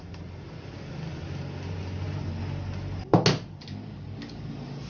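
Handling noise from wires and connectors inside an opened LED TV: a few faint clicks and one loud sharp knock a little past three seconds in, over a steady low rumble that swells and then eases.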